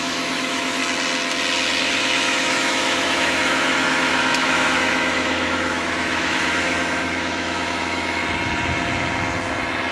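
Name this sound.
paramotor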